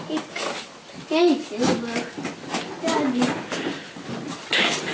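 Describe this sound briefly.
A toddler's quiet babbling and small vocal sounds.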